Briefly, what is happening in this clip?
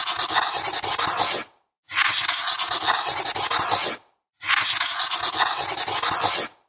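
Felt-tip magic marker writing on paper, a scratchy squeaking rub.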